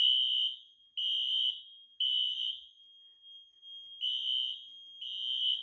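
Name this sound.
fire alarm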